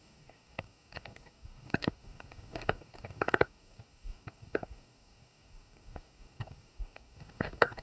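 Irregular clacks, knocks and scuffs from a mock knife fight with plastic toy knives: quick footsteps on dry leaf litter and hard plastic striking, in clusters with short pauses between.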